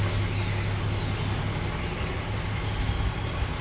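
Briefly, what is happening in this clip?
Steady low hum of a running engine under an even rumble.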